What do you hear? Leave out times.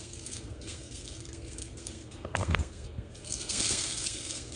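Morkie puppy chewing and tugging at a plush rope toy: soft rustles of fabric and mouthing.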